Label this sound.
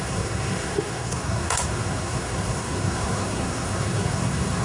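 ambience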